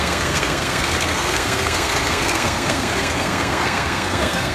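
Model trains running around a layout: a steady rumble of wheels on metal track, with an even low hum.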